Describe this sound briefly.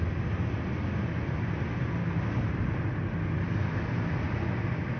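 Steady road and engine noise of a passenger car driving, heard from inside the cabin: a continuous low rumble with tyre hiss.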